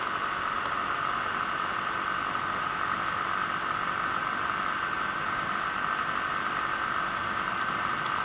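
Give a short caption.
Steady wind rush and running noise of a Genuine Buddy 125 scooter cruising at an even speed, picked up by a chest-mounted action camera as a constant hiss.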